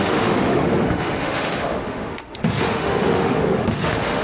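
Aerial fireworks bursting: a sharp bang at the start, two more close together past halfway and another about a second later, with continuous crackling between them.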